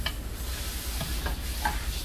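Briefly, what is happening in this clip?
Steady low hum and hiss with scattered light clicks and taps of metal brake parts being handled and fitted back on a car's rear brake assembly.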